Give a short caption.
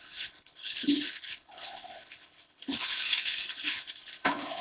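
Potato-and-poha cutlets sizzling as they shallow-fry in a little oil on a dosa tawa, while a spatula scrapes under them and turns them over.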